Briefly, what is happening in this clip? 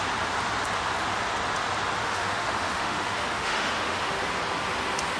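Steady outdoor street background noise, like distant traffic, with a few faint light ticks over it.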